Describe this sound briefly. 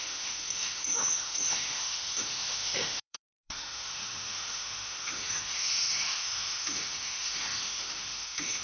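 Onion-and-spice masala sizzling in hot oil in a black iron kadai.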